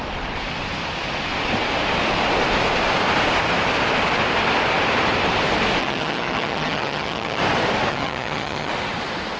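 Ocean surf washing onto a beach, a steady rushing noise that swells to its loudest around the middle and eases off near the end.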